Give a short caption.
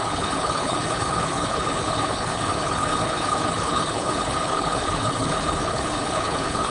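Hotpoint WM63P front-loading washing machine mid-cycle with a load of towels.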